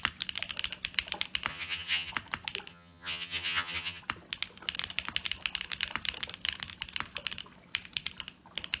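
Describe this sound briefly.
Continuous fast typing on a Neo80 mechanical keyboard built without foam: Gateron White switches on a POM plate, with NeoStab stabilisers and KKB YunHai keycaps, giving a dense run of keystrokes with a couple of brief pauses.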